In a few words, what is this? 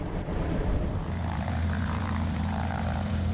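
aircraft engine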